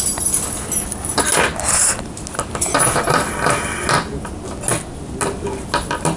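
A fidget spinner lying flat on a table being flicked by fingers to set it spinning: a string of irregular light clicks and taps, a few of them sharper.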